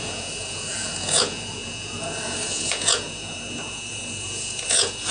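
Knife cutting a soft set fried-gram sweet into squares in a stainless steel tray, its blade tapping the tray a few times in faint short clicks.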